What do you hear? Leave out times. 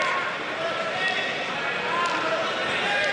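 A hard hand-pelota ball bouncing on the fronton floor between points while voices murmur.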